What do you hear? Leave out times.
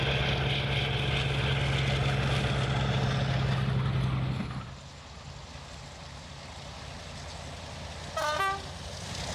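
Diesel locomotive engines running hard as trains pass, heard in several short clips cut one after another, with a steady low engine drone.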